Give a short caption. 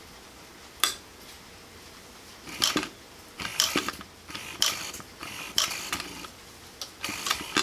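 Small metal parts and hand tools being handled and set down on a workbench.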